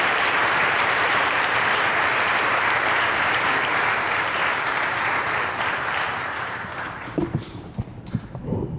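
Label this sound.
applause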